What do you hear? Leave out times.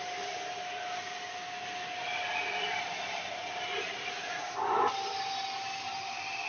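Shark NV601UK Lift-Away vacuum cleaner running with a steady whine, sucking polystyrene beanbag beads up through its metal wand.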